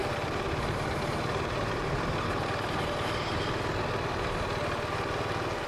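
KTM RC390's single-cylinder engine running steadily at low revs, with a fast, even beat.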